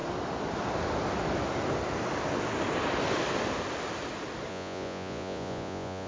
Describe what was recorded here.
Sound of the waves, In the beach, Hot weather, Zoom H6 MS+ Rode NT4